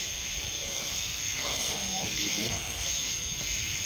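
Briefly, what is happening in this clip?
A steady, high-pitched chorus of night insects.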